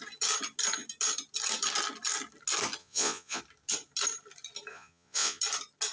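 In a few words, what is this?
ladle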